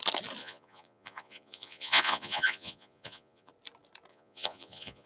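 Baseball cards being handled through a stack: irregular clicks and brief rustles of card stock sliding and snapping against card stock, in a few short flurries.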